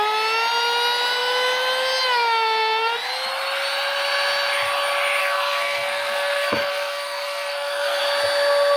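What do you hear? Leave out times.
Anesty compact trim router running at full speed while routing the edge of a plywood board: a high, steady motor whine whose pitch drops and climbs back several times as it works along the cut.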